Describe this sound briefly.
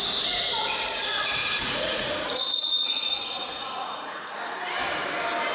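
Basketball being dribbled and bouncing on a wooden gym floor, with players', coaches' and spectators' voices echoing in a large sports hall.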